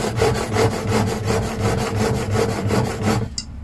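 Steel blade of a No. 5 bench plane, held in a honing guide, rubbed back and forth on a 1200-grit diamond sharpening plate: quick, even scraping strokes, about six a second, while the edge is re-honed. The strokes stop about three and a half seconds in, followed by two light clicks as the guide is handled.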